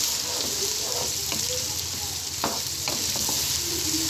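Sliced onions sizzling steadily in hot oil in a kadai as they are stirred with a wooden spatula, with a few sharp clicks about halfway through. The onions are at the stage of being fried until brown.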